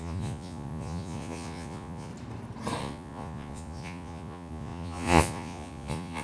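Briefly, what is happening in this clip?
Two people eating noodles and pork at a table: quiet chewing, noodle slurping and occasional chopstick clicks over a low steady hum.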